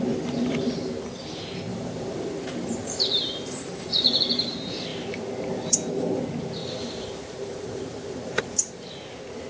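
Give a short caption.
Garden birds chirping and calling: short, high chirps and twitters scattered throughout, over a low, steady background hum.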